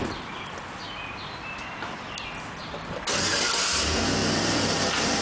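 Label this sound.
engine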